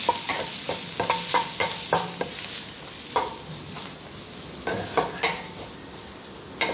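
Minced garlic sizzling in hot oil in a frying pan while it is stir-fried, with irregular scrapes and taps of the spatula against the pan.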